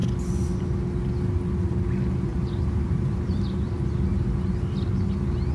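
Outdoor ambience: a steady low rumble with a constant hum, and a few faint, short high chirps scattered through it.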